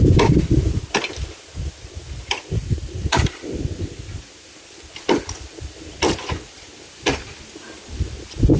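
Bamboo being chopped: a series of about seven sharp, irregular knocks, roughly a second apart, with a low rumble near the start and again near the end.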